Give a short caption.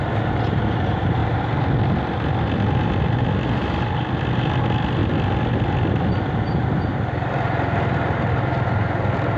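A motor vehicle's engine running steadily, a constant low hum under a wash of road noise.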